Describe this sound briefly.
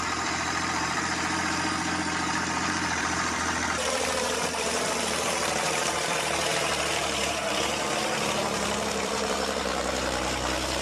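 Fendt Favorit 614 LSA tractor's diesel engine running under load while pushing a grading box of soil along a dirt road.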